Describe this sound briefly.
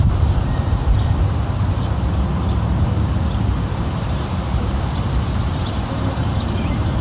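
Steady low outdoor background rumble.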